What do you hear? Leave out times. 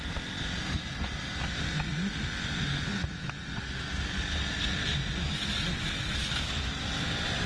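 Ducati sport bike's engine running hard at freeway speed under a steady rush of wind noise.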